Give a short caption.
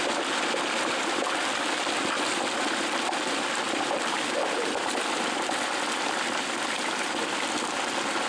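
Peanut oil at about 350 degrees bubbling and sizzling hard as a whole turkey is lowered into the deep-fryer pot.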